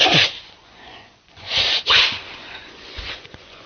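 Two short, breathy bursts from a person, about a second and a half apart.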